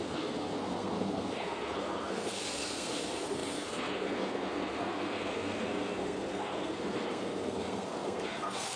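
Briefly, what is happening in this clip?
Steady, loud rumble of the Studio Tram Tour ride and its Catastrophe Canyon effects.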